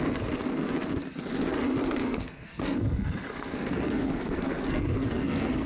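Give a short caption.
Mountain bike rolling fast down a dirt singletrack: tyres on dirt and dry leaves, the bike rattling and knocking over bumps, and wind buffeting the microphone in uneven gusts, with a steady hum underneath.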